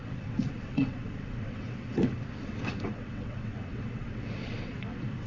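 Kitchen containers being handled while barbecue sauce goes into a Crock-Pot: a few scattered knocks and clicks, the loudest a little over two seconds in.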